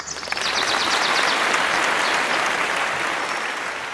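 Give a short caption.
Birds chirping in quick, high, falling notes.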